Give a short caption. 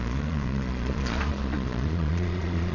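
Side-by-side UTV engine running under changing throttle, its pitch rising and falling as it drives a rough dirt trail.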